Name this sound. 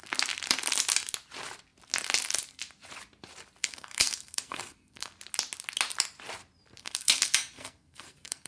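slime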